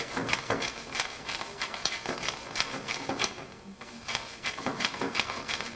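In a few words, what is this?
hand pump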